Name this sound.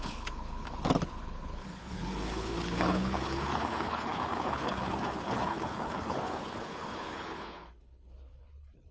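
shovel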